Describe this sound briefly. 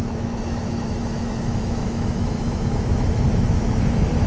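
Turbofan jet engine running in a test tunnel, air rushing through it.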